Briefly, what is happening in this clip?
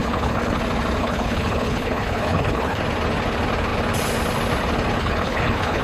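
Articulated truck's tractor unit idling with a steady hum while its air suspension is raised to take the trailer's weight off the landing legs.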